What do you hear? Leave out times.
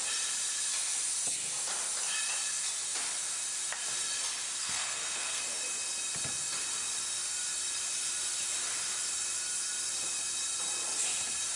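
Bottling-line machinery running: a steady loud hiss with constant whining tones, broken by occasional sharp knocks.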